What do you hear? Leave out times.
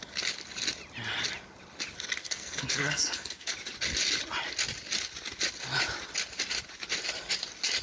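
Footsteps crunching on railway ballast stones as someone walks along the track, with a few short snatches of a man's voice.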